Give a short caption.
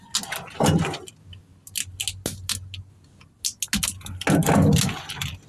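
Corrugated plastic wire conduit and loose wires being handled during motorcycle wiring: an irregular run of crackling clicks and rustles.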